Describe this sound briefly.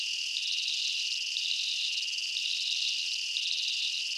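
Insect chorus.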